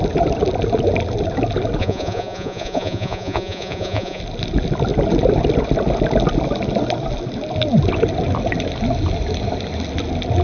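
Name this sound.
scuba bubbles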